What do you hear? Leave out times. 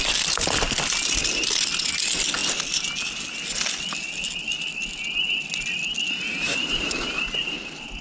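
A small fish flopping in dry grass and dead reeds, rustling and crackling the stalks in several bursts. The busiest and loudest stretch.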